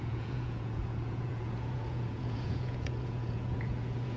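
Steady low background hum, with a single faint click about three seconds in.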